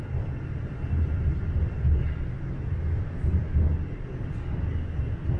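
TTC Line 4 subway train running in the tunnel, heard from inside the car: a steady low rumble of wheels on rail and traction motors, rising and falling slightly in level.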